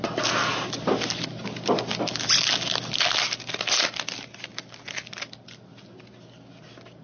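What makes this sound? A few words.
card pack wrapper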